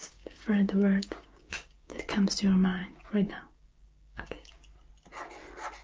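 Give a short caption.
A woman's soft-spoken voice in three short, quiet phrases.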